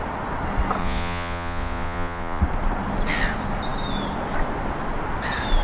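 Birds calling twice, each a harsh call followed by short falling whistled notes, over steady low background noise.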